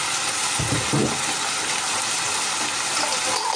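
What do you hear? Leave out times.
Minced meat and tomato passata sizzling steadily in a hot frying pan.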